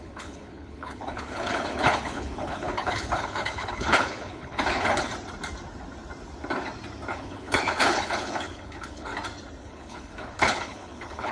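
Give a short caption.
Excavator-mounted hydraulic breaker hammering on rock.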